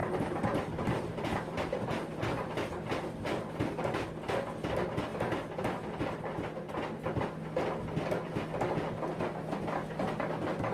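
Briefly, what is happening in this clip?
Mechanical power hammer pounding a red-hot steel bar, a rapid, even run of metal blows over a steady hum.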